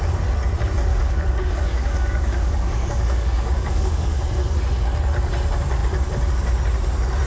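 The Mirage volcano attraction erupting: a loud, deep, continuous rumble that sets in abruptly, with the hissing rush of its gas flame jets over it. The hiss grows louder near the end.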